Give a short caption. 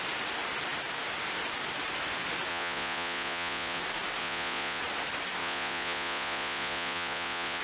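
Heavy rain falling steadily on leaves and a metal-clad box, an even hiss of rain.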